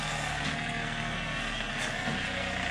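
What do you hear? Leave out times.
John Deere compact tractor's diesel engine running steadily.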